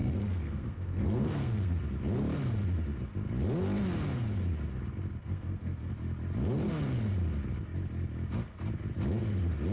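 1991 Kawasaki ZXR400's inline-four engine being revved in several throttle blips, its pitch rising and falling over about a second each time, between spells of fast idle. The bike has stood unstarted for about a month and needs warming up; the owner hopes a good run will sort out how it runs rather than a carb strip.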